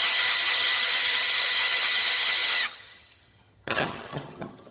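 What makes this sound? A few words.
power tool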